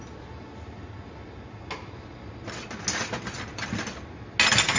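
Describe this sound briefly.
Glass rods and stringers clinking and rattling against each other and the bench as they are handled.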